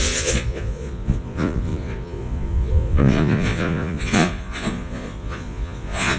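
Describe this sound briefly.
Hand digging with a spade in garden soil.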